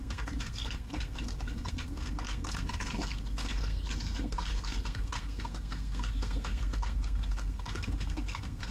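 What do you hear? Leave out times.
Pigeons pecking grain from the plastic tray of a bottle feeder: a faint, steady patter of many quick beak clicks.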